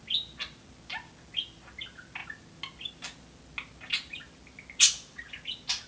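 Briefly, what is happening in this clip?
Pet budgerigars chirping and warbling: a continuous stream of short, high chirps and clicks.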